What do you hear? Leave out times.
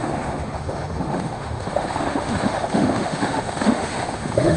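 A mixed-breed dog and a pit bull running and playing in wet grass.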